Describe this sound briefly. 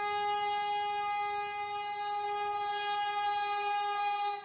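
Vande Bharat Express trainset sounding its horn in long blasts as it runs through the station without stopping.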